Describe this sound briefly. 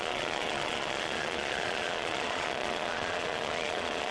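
Steady, loud electric air blower running, with a continuous hum, keeping the inflatable assault course inflated.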